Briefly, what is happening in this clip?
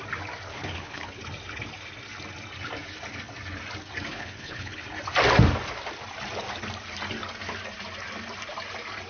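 Koi crowding and splashing at the pond surface over a steady churn of bubbling water.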